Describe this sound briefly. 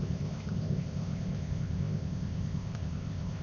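Steady low rumble of background noise.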